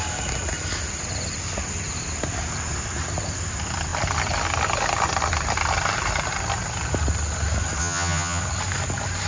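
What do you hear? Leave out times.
Outdoor field ambience: wind rumbling steadily on the microphone, with faint insect chirping behind it.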